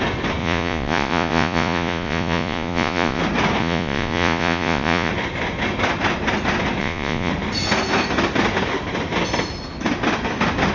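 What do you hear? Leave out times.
Freight cars of a passing train rolling by at close range: a steady rumble with a continuous clatter of steel wheels on the rails.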